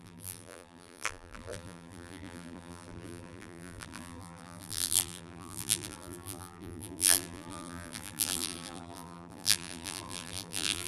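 Vegetables being peeled by hand: a run of irregular sharp crackles and clicks, the loudest about five and a half and seven and a half seconds in.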